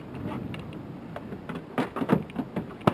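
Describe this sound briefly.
Irregular knocks, clicks and rustles of gear being handled in a small boat.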